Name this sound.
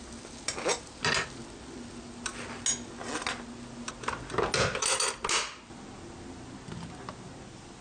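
waffle maker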